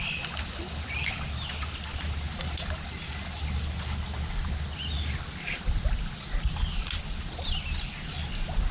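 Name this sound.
bird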